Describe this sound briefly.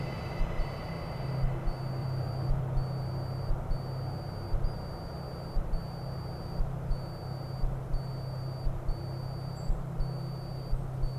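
Freight train rolling past.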